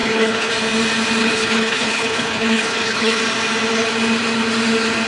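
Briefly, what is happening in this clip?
Loaded coal hopper wagons rolling past on the rails: a steady, continuous hum that holds one pitch, over the even rush of the wheels.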